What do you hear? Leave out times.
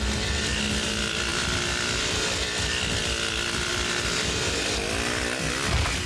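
Dirt bike engine running and revving as it rides away.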